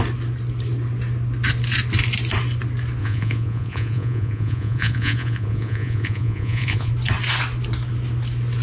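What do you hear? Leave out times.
Kitchen knife cutting mini sweet peppers on a wooden cutting board: a few sharp knocks of the blade on the board.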